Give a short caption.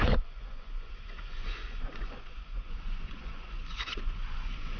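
Wind buffeting the microphone as a steady low rumble.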